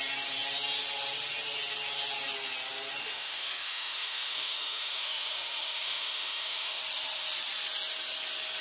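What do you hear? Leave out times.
Electric angle grinder with a cutting disc running as a steady high whine while cutting steel bar.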